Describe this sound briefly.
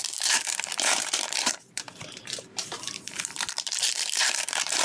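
Foil wrappers of 2020 Bowman baseball card hobby packs being torn open and crinkled by hand, in repeated bursts of crackling with short quiet gaps.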